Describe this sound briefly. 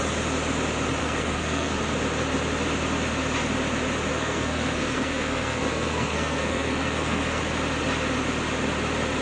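Engine of a clay brick-making machine, just started.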